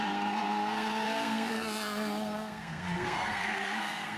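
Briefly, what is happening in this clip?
Rally cars at full throttle passing one after another, engines revving hard, the pitch climbing through each gear and dropping at every shift.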